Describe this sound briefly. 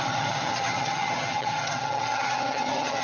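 Doosan wheeled excavator running steadily as it digs, a constant engine hum with a higher steady whine over it, broken by several sharp clunks of the bucket working the soil.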